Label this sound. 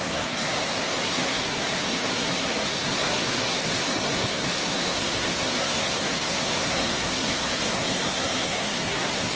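waterfall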